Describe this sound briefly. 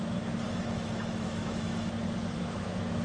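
Crawler excavator's diesel engine running steadily as the machine swings and digs.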